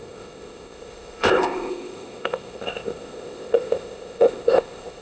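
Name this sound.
air rifle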